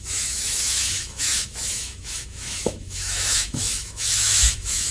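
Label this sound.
scrubbing brush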